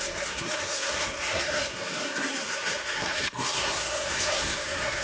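Radio-controlled speedboat running at speed, its motor holding a steady high whine over a hiss. The sound breaks off for an instant about three and a half seconds in, then resumes at the same pitch.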